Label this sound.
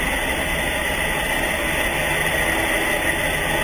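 hiss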